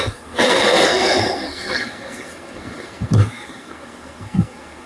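A man breathing audibly close to a microphone, two breaths in the first second and a half, then a sharp knock a little over three seconds in and a softer thump about a second later.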